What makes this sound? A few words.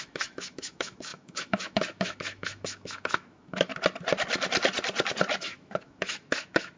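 spoon scraping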